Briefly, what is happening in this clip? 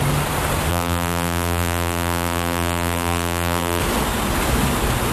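Shallow stream rushing steadily over its stony bed, with a little wind on the microphone.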